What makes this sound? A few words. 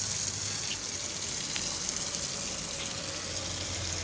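water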